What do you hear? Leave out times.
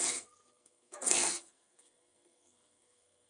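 Industrial sewing machine stitching a shirt collar in short stop-and-go runs.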